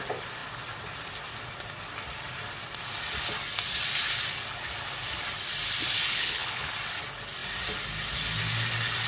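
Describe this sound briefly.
Chopped onions, garlic and scotch bonnet pepper sizzling in melted butter and soy sauce in a frying pan while being stirred with a silicone spoon.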